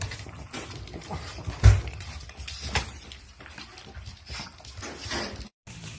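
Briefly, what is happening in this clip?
A pug with its face in a bowl, snuffling.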